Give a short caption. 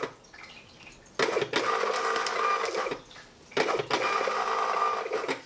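Thermal shipping label printer feeding and printing 4x6 labels.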